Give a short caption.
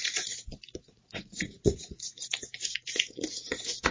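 Thin paper being folded and creased by hand: faint, irregular crinkles and soft taps as a crease is pressed in along an edge.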